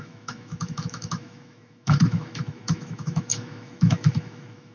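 Typing on a computer keyboard: irregular runs of quick key clicks, with a few harder strokes about two and four seconds in.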